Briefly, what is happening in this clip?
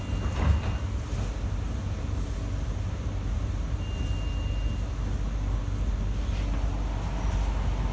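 Train doors closing inside a C151A metro car.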